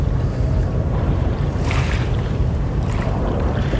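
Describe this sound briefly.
Waterside ambience: a steady low rumble of wind on the microphone, with small waves lapping softly at the shore a few times.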